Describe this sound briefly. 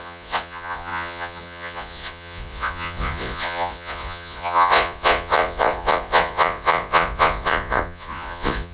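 Small hammer tapping a stone into a mortared rubble-stone wall.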